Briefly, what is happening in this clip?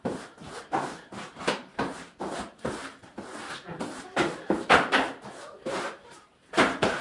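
Rubber floor squeegee pushed and dragged over wet ceramic floor tiles, drawing the water off: a run of irregular short scrapes and knocks.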